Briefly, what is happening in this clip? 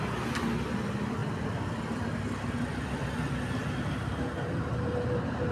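Steady hum of a running engine under a constant wash of street noise.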